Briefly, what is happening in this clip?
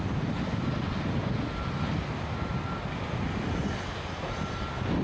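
Union Pacific double-stack freight train rumbling steadily as it moves away.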